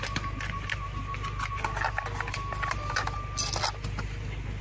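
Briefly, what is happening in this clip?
Scattered light clicks and clinks, a dozen or so spread irregularly, over a faint held high tone that shifts slightly in pitch.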